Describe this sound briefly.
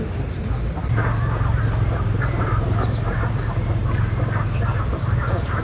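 Chickens clucking.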